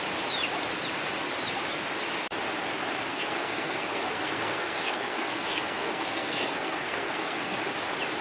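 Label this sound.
rain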